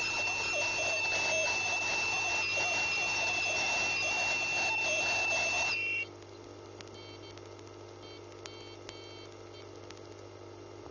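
PerioScan ultrasonic scaler working against a tooth root under water: a steady high-pitched tone over a hiss. About six seconds in both cut off suddenly, leaving a quieter low hum with a few faint beeps.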